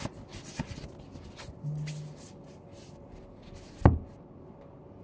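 Soft rustling and crinkling of a thin white foam packing sheet as gloved hands fold it around an object, busiest in the first second or so and then sparser. A single sharp tap about four seconds in is the loudest sound.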